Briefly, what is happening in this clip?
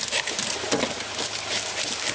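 Knives scraping over whole red pomfret on a steel tray as the fish are cleaned: a dense, continuous run of quick scratchy scrapes and clicks.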